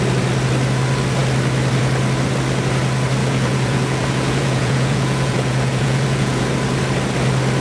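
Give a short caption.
Rolls-Royce Griffon V12 engine of a P-51 Mustang running steadily on a ground test run, propeller turning, on the first run of the freshly rebuilt engine.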